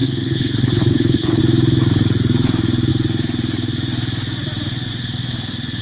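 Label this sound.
engine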